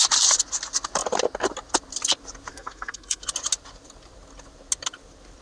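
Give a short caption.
3D-printed plastic parts being handled on a workbench: scattered sharp clicks and knocks as pieces are picked up and set down, with short stretches of scraping and rattling.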